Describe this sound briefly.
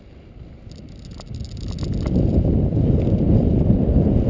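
Wind buffeting a bicycle-mounted camera's microphone together with tyre rumble over paving stones while riding.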